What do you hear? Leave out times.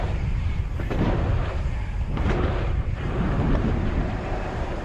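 Bicycle tyres rolling fast over the asphalt of a pumptrack, with wind buffeting the microphone.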